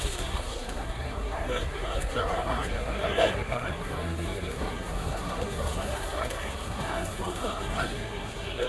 Hillbrow, Johannesburg, South Africa - Eviction
Eviction without relocation of tenants. ‘Jozi my Jozi’ field recording of an eviction in process on quartz street downtown.